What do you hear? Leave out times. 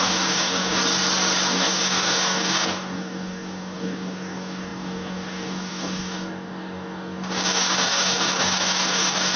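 Electric arc welding of steel.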